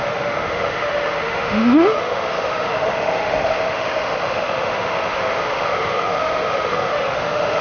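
Handheld hair dryer blowing steadily, a constant rush of air with a faint motor whine. About two seconds in, a short rising voice-like sound rises above it.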